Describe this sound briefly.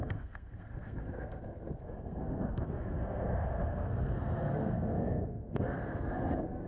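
Wind buffeting the microphone of a pole-mounted camera on a tandem paraglider during launch and into flight.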